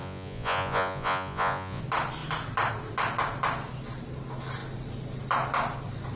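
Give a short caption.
Chalk writing on a chalkboard: a run of short, irregular taps and scratches as the words are written.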